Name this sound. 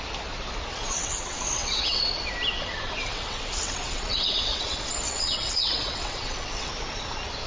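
bird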